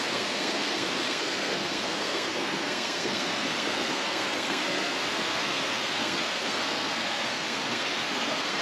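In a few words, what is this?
water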